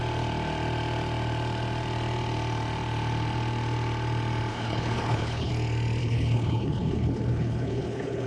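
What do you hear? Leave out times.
1960s Eska Golden Jet 5 HP two-stroke outboard motor running under way on its rebuilt carburettor.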